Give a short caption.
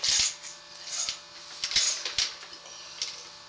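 Sewer inspection camera's push cable being fed into a drain line: irregular scraping and rattling bursts with a few sharp clicks, over a steady low hum.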